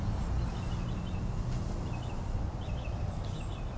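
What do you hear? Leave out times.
Sandhill crane striking at a glass shop window at its own reflection: a quick run of about five sharp taps. A steady low rumble continues underneath.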